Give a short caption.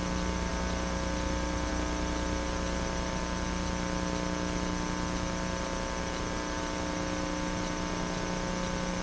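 Steady electrical hum with a faint hiss, unchanging throughout.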